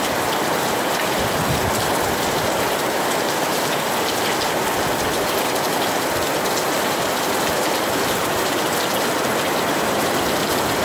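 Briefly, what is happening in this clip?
Steady tropical rain falling on a beach, an even hiss without a break.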